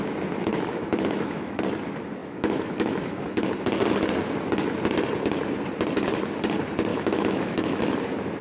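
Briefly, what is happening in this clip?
Aerial fireworks display.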